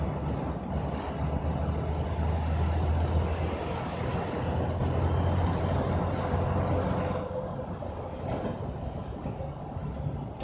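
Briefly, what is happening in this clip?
A vehicle on the move: a low engine sound mixed with road and wind noise, swelling and easing several times.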